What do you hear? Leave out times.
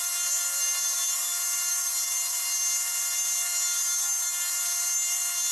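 Grizzly benchtop mini mill's end mill cutting into an aluminum block: a steady spindle whine with an even scraping cutting noise.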